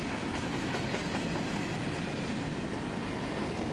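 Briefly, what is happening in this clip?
Freight train cars rolling past at close range: a steady noise of steel wheels running on the rails, unbroken throughout.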